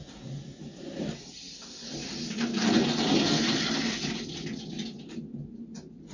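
Water rushing through a just-opened valve into the hot-water tank of a wood-stove water-jacket heating system as it fills, building to its loudest about two and a half seconds in, then easing off.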